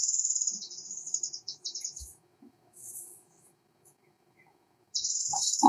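Birds chirping in rapid, high-pitched trills: a run of about two seconds near the start and another of about a second near the end, with short chirps between.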